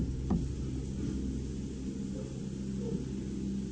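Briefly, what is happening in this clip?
Steady low mechanical hum.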